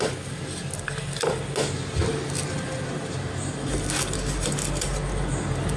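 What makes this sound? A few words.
spatula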